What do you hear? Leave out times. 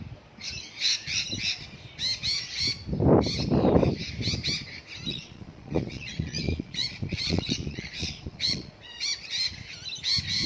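Small birds chirping and calling in repeated short bouts, with a low uneven rumble underneath in two longer stretches.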